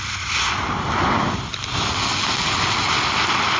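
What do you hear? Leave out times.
Pyro Root Beer firework fountain.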